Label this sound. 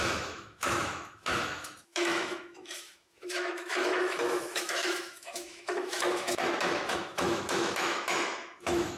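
hammer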